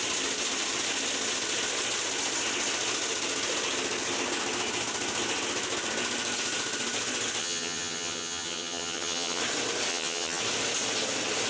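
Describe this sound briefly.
Geared chaff cutter running and chopping green fodder.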